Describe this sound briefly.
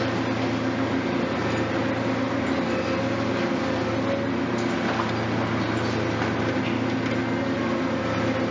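Hitachi 470 long-reach demolition excavator's diesel engine and hydraulics running steadily under load, a constant drone with a steady hum, and a few faint knocks of masonry breaking.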